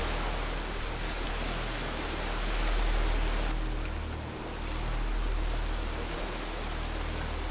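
Small sea waves washing over a rocky shoreline: a steady rush of surf that swells and eases, with a deep rumble underneath.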